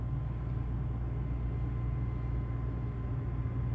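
Twin piston engines of a Beechcraft Baron G58 on final approach, a steady low drone.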